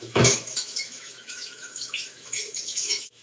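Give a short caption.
Bathroom sink tap running water into a ceramic basin while the basin is scrubbed and rinsed by hand, with a few knocks against the sink.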